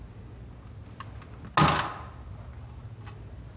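The clear plastic pop bottle of a 3D-printed teeter-totter mouse trap tips over under a mouse's weight and drops onto its frame. A faint click comes just before one sharp clack about one and a half seconds in, which dies away within half a second: the trap tipping as designed.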